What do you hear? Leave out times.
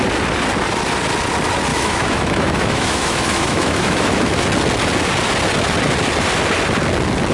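Onboard a Sodi rental kart on a hot lap: the kart's engine running hard, its pitch drifting up and down with speed through the corners, under a heavy rush of wind and road noise on the camera microphone.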